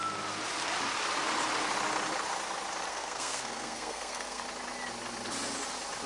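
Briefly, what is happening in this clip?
A bus pulling in and running at a standstill.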